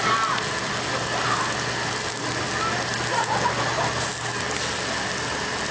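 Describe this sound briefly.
Steady background noise of a busy street-food stall, with a constant low hum and faint voices now and then.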